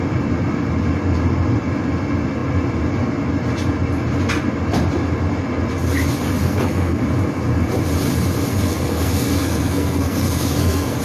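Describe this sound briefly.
A steady low machine hum.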